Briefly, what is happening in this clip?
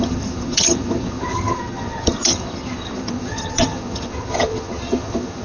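Kitchen knife cutting raw, peeled sweet potato into cubes on a cutting board: about half a dozen sharp knocks of the blade striking the board, irregularly spaced.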